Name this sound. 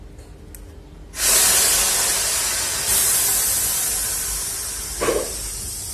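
locomotive air hiss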